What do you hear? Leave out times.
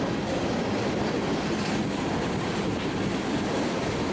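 Empty coal hopper cars of a freight train rolling past: a steady, loud noise of steel wheels on rail with a fine, continuous clatter.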